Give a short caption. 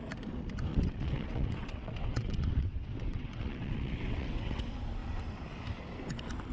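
Wind rushing over an action camera's microphone, mixed with tyre noise and frequent sharp rattles and knocks from a Rocky Mountain Slayer mountain bike riding fast downhill over a rough dirt trail.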